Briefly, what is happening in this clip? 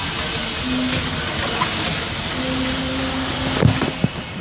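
Steady background hiss with a faint hum that comes and goes.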